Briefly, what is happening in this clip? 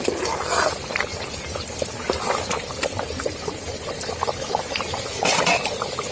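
Lemon juice and turmeric tempering boiling in a wide metal kadai: a steady soft crackle of bursting bubbles.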